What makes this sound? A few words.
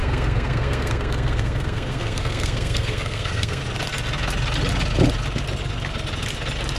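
truck engine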